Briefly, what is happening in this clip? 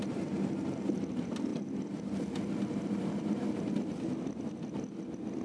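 Steady engine and road rumble of a moving road vehicle, heard from inside the vehicle.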